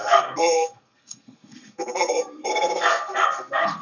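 A dialogue audio track being scrubbed frame by frame in Blender's timeline. It comes out as short, choppy vocal fragments with stuttering repeats, in two stretches with a pause between them.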